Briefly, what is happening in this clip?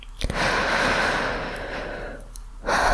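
A woman's breathing close to the microphone.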